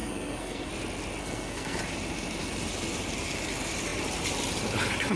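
Steady low drone of a sewer suction and jetting machine running, with one short, loud sound falling in pitch a little after five seconds in.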